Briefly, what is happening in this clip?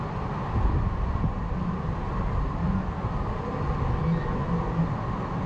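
Steady wind and low rumbling noise on a drop-tower ride camera high up on the tower, with no distinct events.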